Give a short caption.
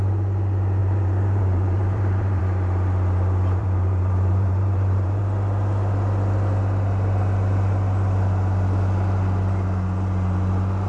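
Komatsu crawler bulldozer's diesel engine running under load as it pushes rock and soil, a steady low drone.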